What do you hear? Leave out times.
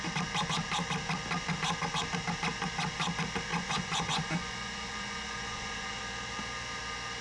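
Hitachi DK505-2 stepper-motor hard drive seeking during a random-access benchmark.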